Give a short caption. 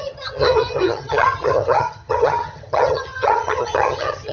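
A young child's high voice chattering and squealing almost without pause, over a steady low rumble.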